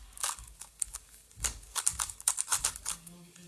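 Plastic twisty puzzle being turned fast by hand: rapid, irregular clicking and clacking of its layers. A brief low voice sound comes in near the end.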